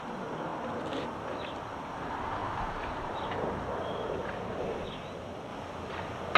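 Steady outdoor background noise with a single sharp click or knock near the end.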